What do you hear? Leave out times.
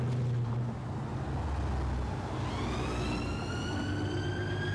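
A Nissan GT-R's twin-turbo V6 runs loud and revs in short spells as the car pulls away in traffic.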